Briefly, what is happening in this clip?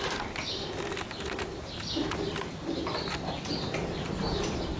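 A litter of Goldendoodle puppies feeding and moving about: small high squeaks and whines come again and again, with scattered sharp clicks and taps throughout.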